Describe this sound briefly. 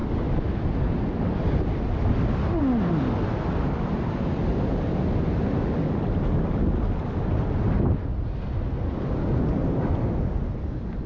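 Ocean surf breaking and washing over the sand, with wind buffeting the microphone.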